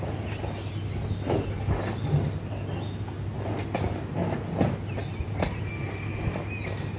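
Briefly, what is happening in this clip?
Long-handled garden hoe chopping and scraping through weedy soil.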